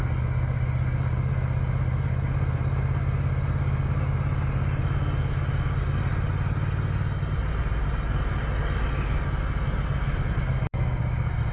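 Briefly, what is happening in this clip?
Ducati Scrambler's air-cooled L-twin engine running steadily while riding.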